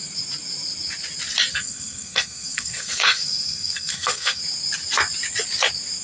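A knife slicing through banana stem onto a cutting board: about six sharp chops at uneven intervals, the loudest about three seconds in. Crickets chirp steadily and faintly underneath.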